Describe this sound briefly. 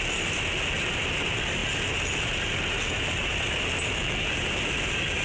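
Loaded coal hopper cars of a unit coal train rolling past close by: a loud, steady roar of steel wheels on the rails that doesn't let up.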